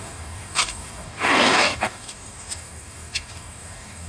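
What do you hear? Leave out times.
Plastic snap mouse traps being handled, set and placed on asphalt: scattered sharp plastic clicks.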